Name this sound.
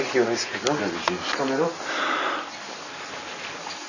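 speech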